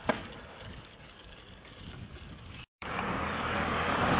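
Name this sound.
car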